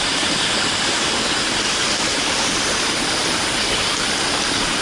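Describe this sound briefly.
A forest stream running over rocks: a steady rush of flowing water, with a few faint clicks.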